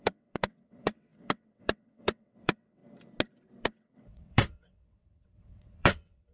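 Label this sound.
hammer and punch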